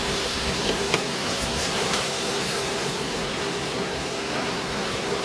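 Honeybees buzzing in flight around their hive: a steady hum, with a few faint clicks.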